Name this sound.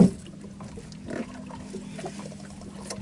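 boat deck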